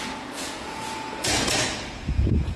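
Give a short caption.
Glass sliding door being slid open along its track.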